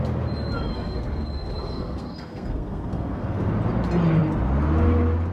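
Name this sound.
bus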